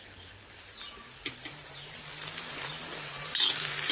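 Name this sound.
knife chopping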